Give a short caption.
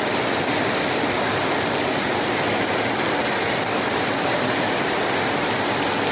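Steady rain falling on wet concrete paving: an even hiss with scattered sharper taps of single drops.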